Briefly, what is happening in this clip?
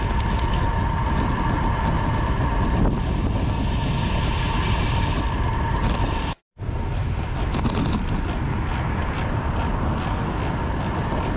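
Steady wind rushing over a bike-mounted camera's microphone while cycling on the road, with a constant whine running underneath.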